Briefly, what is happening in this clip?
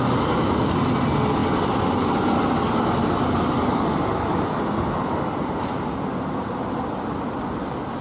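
A fire engine's diesel engine running as the truck drives through and past, with road and traffic noise.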